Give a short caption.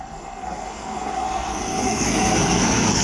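Express passenger train approaching and running through the station at speed.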